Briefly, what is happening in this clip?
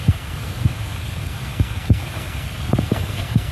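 Small fire of dry leaves and palm flower spikes burning.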